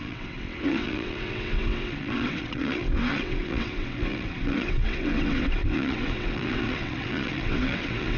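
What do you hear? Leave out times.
Dirt bike engine revving up and down as it is ridden over a rough dirt trail, with clattering knocks from the bike over bumps.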